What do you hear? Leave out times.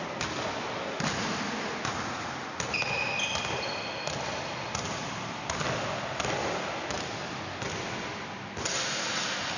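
Basketball bouncing repeatedly on a gym court floor, with players' voices echoing in a large hall.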